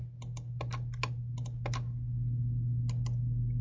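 Quick clicking at a computer: about ten sharp clicks in the first two seconds and two more close together past the three-second mark, over a steady low hum.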